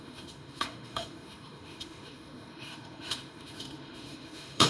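A spoon spreading a rolled-oat crumble topping in the inner pot of an electric pressure cooker: soft scraping with scattered light clicks of spoon on pot, then a quick cluster of louder knocks near the end.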